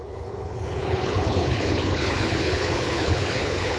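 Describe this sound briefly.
ICE high-speed electric train passing close by at speed.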